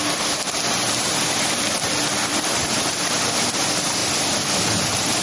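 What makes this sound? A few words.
wind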